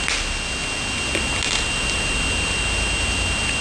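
Flush-cut wire cutters snipping through metal wire, cutting a jump ring off a wire coil: one sharp click about a third of a second in, then a fainter click about one and a half seconds in. A faint steady hum runs underneath.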